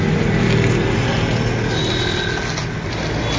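A motor vehicle's engine running steadily, with a short, loud, high-pitched sound at the very end.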